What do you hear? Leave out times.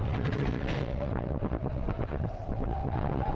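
Matterhorn Bobsleds coaster car running on its tubular steel track: a steady heavy rumble of the wheels.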